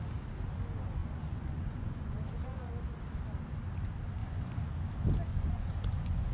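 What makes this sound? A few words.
voices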